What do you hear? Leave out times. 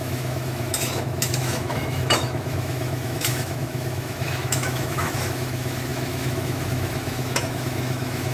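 Steel spatula stirring amaranth greens frying in a kadai, with scattered sharp clicks and scrapes of metal on the pan, over a steady low hum.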